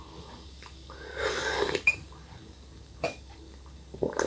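A child sipping hot chocolate from a plastic ladle: one faint, breathy slurp lasting under a second, about one and a half seconds in, followed by a few light clicks and another short breathy sound near the end.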